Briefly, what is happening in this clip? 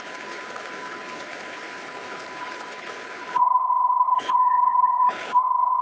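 A large audience applauding steadily.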